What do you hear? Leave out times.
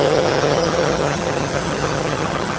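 Busy city street traffic.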